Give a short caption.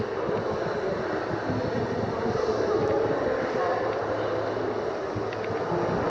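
Steady background noise of a large hotel lobby.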